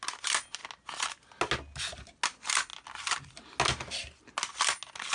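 Plastic magazines of a spring-air BB pistol clicking and scraping as they are handled and slid in and out of the pistol's grip: a string of sharp, irregular plastic clicks, about one or two a second.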